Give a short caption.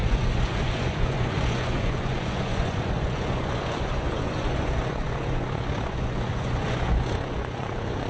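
Single-engine aerobatic propeller airplanes taxiing, their piston engines and propellers running at low power with a steady drone.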